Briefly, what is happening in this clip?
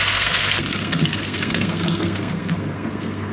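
Food cooking in a pot: a steady crackling, fizzing sizzle with scattered small pops.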